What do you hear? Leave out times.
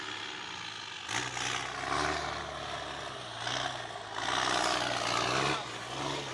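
Diesel engine of a MAN 8x8 trial truck working hard under load as it climbs over dirt mounds, the revs rising and falling.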